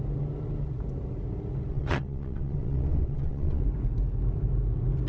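Car driving on the road, heard from inside the cabin: a steady low engine and road rumble, with one short sharp click about one and a half seconds in.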